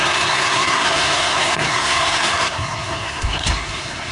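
Hot pot sizzling as canned peeled tomatoes go in: a dense steady hiss that drops away a little over halfway through. One sharp knock near the middle, and a lighter tap near the end.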